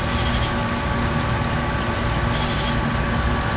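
Small electric brewing pump running steadily with a hum, pushing wort through a counterflow chiller into a glass carboy as it fills.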